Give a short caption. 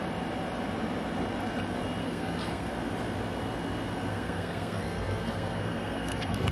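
Steady machine hum and hiss with a few faint clicks.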